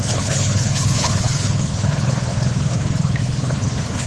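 A motor vehicle engine running steadily close by, a continuous low rumble.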